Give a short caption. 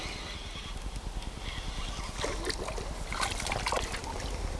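Baitcasting reel cranked steadily as a hooked perch is wound in to the shore.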